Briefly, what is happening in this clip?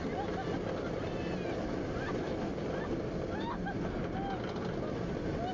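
Inverted roller coaster train running through its circuit at speed, with a loud steady rush of wind over the microphone and the rumble of the train. Riders give short, often rising yells and screams throughout.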